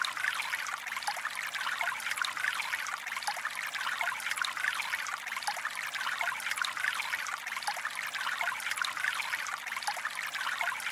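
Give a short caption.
Gently flowing water: a steady trickle with a constant fine patter of small splashes, unchanging throughout.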